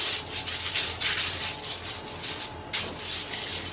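Crumpled aluminium foil crinkling under the hands as soft dough is rolled back and forth on it, in short rustles about three a second, over a faint steady low hum.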